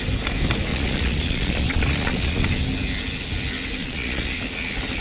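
Mountain bike rolling along a dirt trail: rumble from the tyres and frame over rough ground, with scattered ticking from the bike's mechanism.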